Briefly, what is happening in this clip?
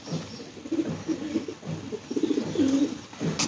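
Domestic pigeons cooing over and over in low, pulsing calls.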